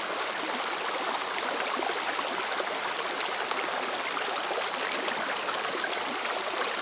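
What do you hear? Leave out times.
Creek running high over its bed: the steady, even white noise of flowing water, with no changes or separate events.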